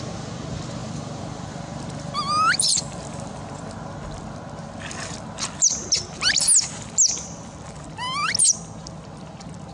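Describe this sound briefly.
Long-tailed macaques giving high-pitched squeaks.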